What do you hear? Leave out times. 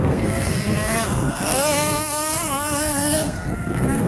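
Hobao Hyper ST radio-controlled truck's engine revving as it is driven, its pitch rising and falling again and again.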